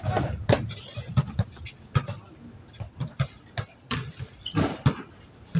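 Basketball being dribbled on an outdoor hard court, an uneven run of thumps mixed with players' running footsteps on the concrete.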